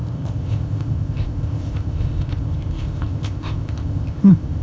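A man chewing a thick oven-baked fry with faint, scattered wet clicks, over a steady low hum in a car cabin. About four and a half seconds in there is a brief hummed "mm".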